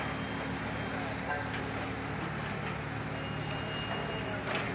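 An engine running steadily with a constant low hum, with a few faint clicks over it.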